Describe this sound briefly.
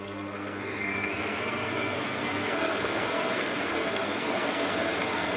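Kenwood stand mixer motor spinning up, running steadily as its flat beater creams butter, sugar and egg yolks.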